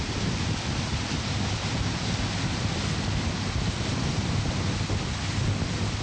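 Wind rushing over the microphone on a pontoon boat under way, with water noise and a steady low drone from the boat's motor.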